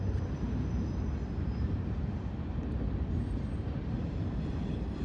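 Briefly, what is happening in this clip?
BNSF freight train cars rolling by with a steady rumble on the rails. Long high-pitched wheel squeals come and go, and a few sharp clanks are heard.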